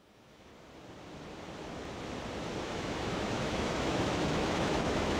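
A steady rushing ambient noise fades in from silence and grows steadily louder.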